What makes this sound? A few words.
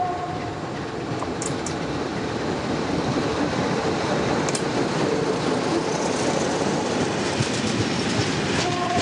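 freight train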